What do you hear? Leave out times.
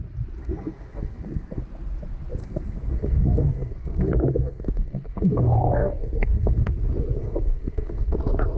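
Underwater sound of a swimmer moving through seawater, heard with the camera submerged.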